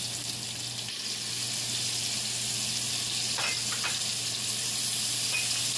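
Chopped onions sizzling in hot rendered bacon grease in a Dutch oven: a steady frying hiss that grows a little louder as they are stirred in. There are two brief spatula scrapes about midway.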